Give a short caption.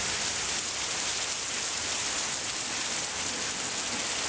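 Heavy downpour, rain pouring down in a steady, even hiss.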